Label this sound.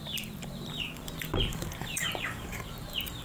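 rooster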